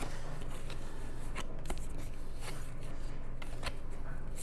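Printed game cards and paper inserts being handled and sorted, a light rustling with scattered small clicks and slides, over a faint low hum.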